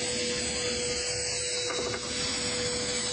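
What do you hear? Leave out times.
Homemade disc sander's electric motor running steadily, with a held hum, as pieces of wood are pressed against the spinning sanding disc.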